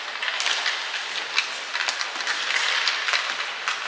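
Ice skate blades scraping and carving across the rink in a steady hiss, with several sharp clacks of hockey sticks and pucks.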